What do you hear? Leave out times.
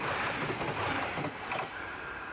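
A train of red double-deck coaches hauled by a DB class 218 diesel-hydraulic locomotive rolls past close by.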